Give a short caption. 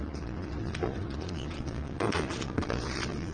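BTL Exilis RF aesthetic machine being switched on and set up.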